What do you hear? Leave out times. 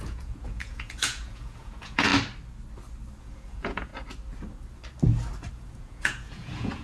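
Felt-tip markers being handled on a tabletop: scattered clicks and knocks as markers are picked up from the row and put down.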